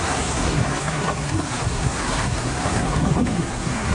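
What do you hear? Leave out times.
Wind buffeting the microphone.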